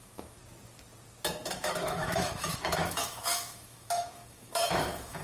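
Metal spatula scraping and clinking against a stainless steel frying pan as it is worked under a pancake and flips it. The scraping starts about one and a half seconds in, with sharper clinks near the end as the pancake is turned.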